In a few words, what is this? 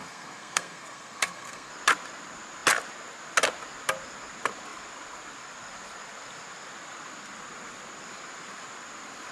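chopping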